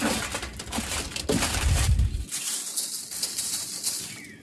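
Creole seasoning shaken from a shaker can over meat: a dry, rapid rattling of grains, with a gust of wind rumbling on the microphone about two seconds in.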